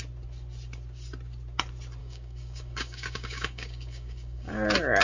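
Tarot cards being shuffled by hand: scattered soft clicks and snaps of card stock. About four and a half seconds in there is a brief wordless hum from a woman's voice.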